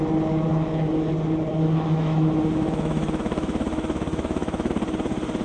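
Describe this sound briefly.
Piasecki X-49A compound helicopter (a modified SH-60F Seahawk with a ducted tail propeller) running, its rotor and engine noise carrying a steady low hum.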